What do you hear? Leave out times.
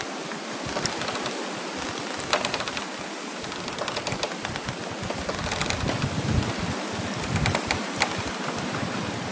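Frost crackling in a dense, continuous run of tiny clicks over the rustling hiss of wind in trees.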